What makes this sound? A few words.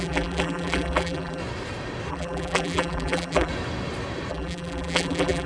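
freight train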